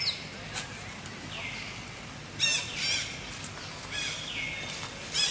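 High-pitched animal calls: a falling call, about half a second long, repeats every second or two, with sharper squeaky calls in between, the loudest nearly three seconds in and again about five seconds in.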